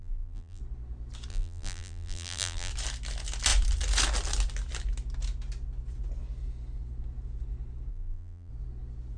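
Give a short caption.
Trading cards and their packaging being handled: a run of light clicks and rustles as cards are slid and shuffled.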